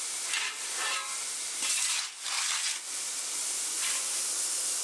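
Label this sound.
steam locomotive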